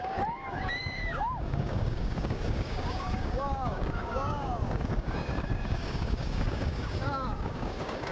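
Riders yelling and screaming on a wooden roller coaster's drop and the climb after it. The loudest rising-and-falling yells come about half a second in, and more follow around the middle and near the end. Throughout, wind rushes over the microphone and the train rumbles on the track.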